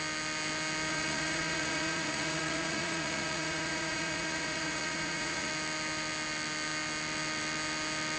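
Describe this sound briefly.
Tek Sumo foam flying wing's electric motor and propeller whining steadily, heard from the camera on the airframe.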